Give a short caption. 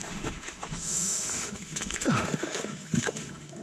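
Water splashing and sloshing as a hooked rainbow trout thrashes at the surface close to shore, mixed with scuffs and knocks of someone moving over the rocky bank.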